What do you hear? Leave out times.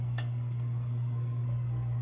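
Hand tools and bolts clinking against a brake caliper and its bracket while it is bolted on: scattered sharp metallic clicks and clinks.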